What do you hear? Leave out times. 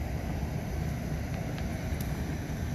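Low, steady outdoor rumble with a few faint clicks, heard while walking with a hand-held phone.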